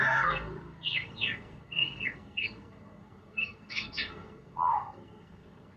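A bird chirping in a run of short, high calls, many sliding downward in pitch, with a short pause about two and a half seconds in.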